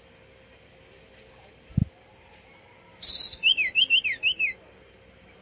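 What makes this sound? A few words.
flycatcher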